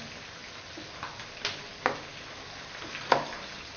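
Kitchen knife chopping through napa cabbage onto a wooden cutting board: a few sharp knocks, about one and a half, two and three and a quarter seconds in, over a steady hiss.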